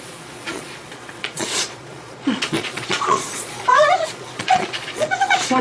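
Miniature schnauzer whining and whimpering in short, rising cries from about halfway in.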